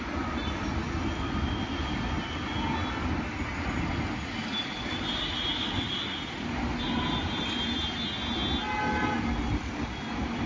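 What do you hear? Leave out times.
Steady road-traffic noise from a busy multi-lane highway.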